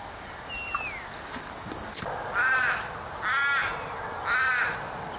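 Australian raven giving three drawn-out caws about a second apart. A sharp click comes just before the calls, and a faint falling whistle about half a second in.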